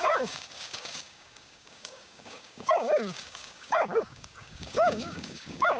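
Laika hunting dog barking at an animal's hole in a reed mound, where it scents quarry. The barks are short and yelping, with the pitch falling: one right at the start, then about one a second from two and a half seconds in, five in all.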